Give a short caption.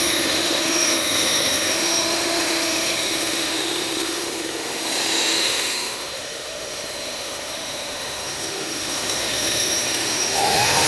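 Two-stroke chainsaw running and cutting wood, its engine pitch wavering up and down as the revs rise and sag under load, in several spells.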